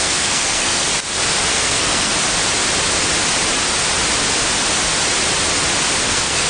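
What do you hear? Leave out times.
Loud, steady white-noise hiss like TV static, switching on and off abruptly.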